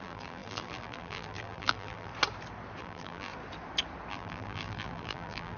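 Knife cutting orange pepper on a small plastic chopping board, with pieces set into a bowl: light scattered ticks and taps, and three sharp clicks about one and a half, two and three and a half seconds in.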